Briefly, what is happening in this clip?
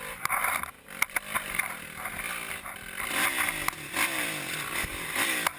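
A 450 four-stroke dirt bike engine revving up and down as the bike is ridden along a rutted dirt trail, its pitch rising and falling again and again.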